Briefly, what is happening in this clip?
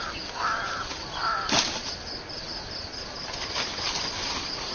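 Dry leaf litter and twigs rustling and crackling under bare feet and hands as sticks are gathered, in irregular scuffs and snaps.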